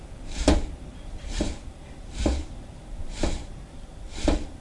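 Rotor of a washing-machine motor converted into a magnet generator, spun round by hand: a short rushing stroke with a low thump about once a second, each hand push on the rotor.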